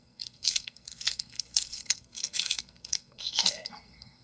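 A wipe rubbed along a craft knife blade in a series of short strokes, about two a second, stopping near the end.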